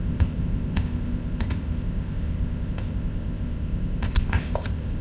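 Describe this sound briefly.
Computer keyboard keys and mouse buttons clicking irregularly, in two bunches of quick clicks with a few single ones between, over a steady low electrical hum.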